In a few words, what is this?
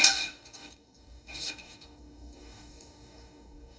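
metal bowl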